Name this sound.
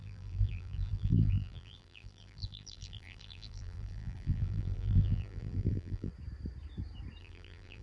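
songbird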